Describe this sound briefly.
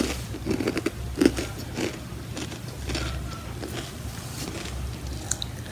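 A child chewing food close to the microphone.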